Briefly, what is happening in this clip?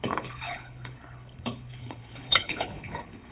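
Metal knife and forks clinking and scraping against a ceramic plate of spaghetti while eating, in irregular sharp clinks.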